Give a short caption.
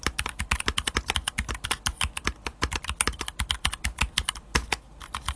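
Modded RK61 mechanical keyboard with stock Tecsee Sapphire V2 tactile switches and Artifact Shield Cherry-profile keycaps, dampened with silicone pour, tape and PE foam mods, typed on steadily. It gives a fast, continuous run of keystroke clacks.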